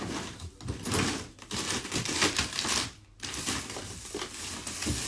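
Packages in a fridge rustling and crinkling as they are rummaged through and shifted about, with irregular rattles and knocks, and a brief pause about three seconds in.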